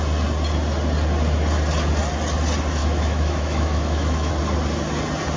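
WDM3A diesel-electric locomotive's ALCO engine running under load as it hauls a train past, a loud steady low drone over the rumble of the coaches on the rails.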